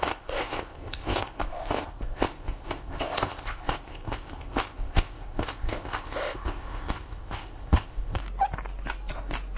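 Close-up biting and chewing of a pink-coated ice cream bar, its hard shell cracking and crunching in many quick, sharp crackles, several a second.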